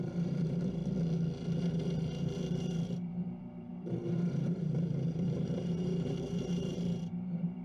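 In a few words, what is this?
wood lathe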